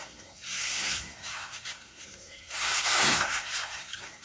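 Blade cutting through a polystyrene foam sheet: two scraping strokes, a short one about half a second in and a longer one about two and a half seconds in.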